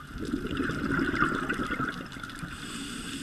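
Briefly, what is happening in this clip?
Muffled underwater sound picked up by a camera in its housing.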